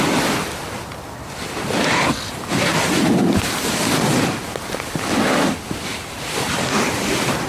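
A person shifting about on a couch: the cushions and fabric upholstery rustle and shuffle in a series of separate movements, the loudest about three seconds in.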